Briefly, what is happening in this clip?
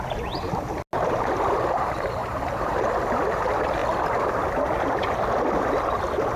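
Steady rushing and gurgling of water churning through a river sluice gate.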